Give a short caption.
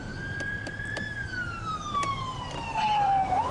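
Emergency vehicle siren in a slow wail.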